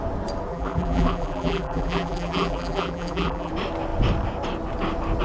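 A dog panting close to the microphone with its mouth open, in quick even breaths of about three a second that become clear about one and a half seconds in.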